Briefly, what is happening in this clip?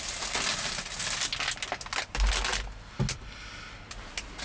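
Plastic snack packaging crinkling and rustling in bursts as a bag of individually wrapped stick snacks is handled, opened and emptied, with short pauses between bursts. There are a few soft knocks on the wooden table.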